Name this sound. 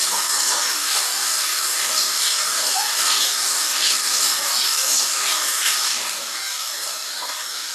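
water tap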